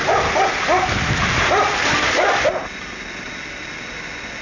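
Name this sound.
dog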